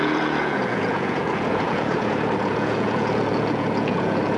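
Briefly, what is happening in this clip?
A boat's engine idling steadily under a broad hiss.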